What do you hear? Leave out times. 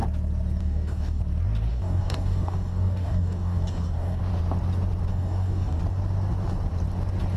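Jeep engine running while driving a rough dirt trail.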